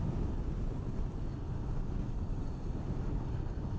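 Steady wind noise on the microphone while riding a 2018 KTM Duke 390 at road speed, with its single-cylinder engine faint beneath it.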